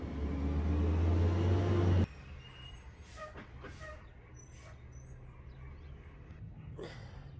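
A vehicle engine rising in pitch and getting louder as it accelerates, cut off abruptly about two seconds in. After that comes a quieter outdoor background with a few short high chirps.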